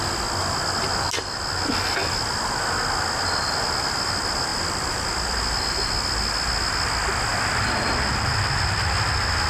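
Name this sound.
engine side plate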